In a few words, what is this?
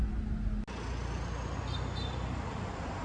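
traffic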